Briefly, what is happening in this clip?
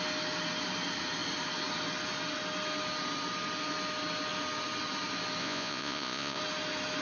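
A 5-gallon wet/dry shop vac running steadily, sucking up leftover carpet fibres and horse-hair padding from a bare wood subfloor through its hose wand and floor nozzle.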